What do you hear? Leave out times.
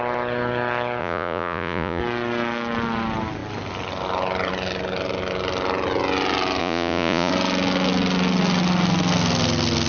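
Propeller-driven light aircraft engines during low passes over the field. The engine tone falls in pitch as a plane flies past.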